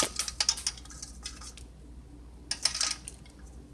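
Rinsed dry Great Northern beans tipped from a perforated metal colander into a crock pot: a quick run of clicks and rattles in the first second or so, then a few more knocks around three seconds in.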